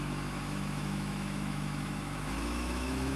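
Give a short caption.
John Deere 510C backhoe loader's diesel engine running as the machine drives, its pitch rising and dipping several times as the throttle changes.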